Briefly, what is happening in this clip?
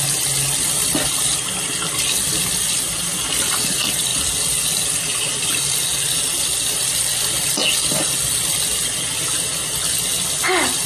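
Bathroom sink faucet running steadily into the basin, with a few short clicks and knocks.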